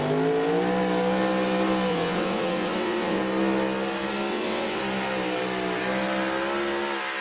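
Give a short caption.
Two-wheel-drive pulling truck's engine at full throttle during a pull.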